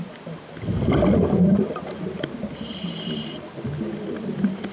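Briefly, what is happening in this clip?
Scuba diver breathing through a regulator underwater.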